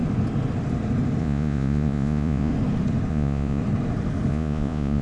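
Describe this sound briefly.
Four-wheel-drive vehicle driving along a dirt track, heard from inside the cab: the engine and tyres make a steady low rumble.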